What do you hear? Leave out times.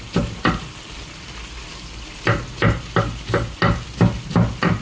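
Kitchen knife chopping onion on a wooden cutting board.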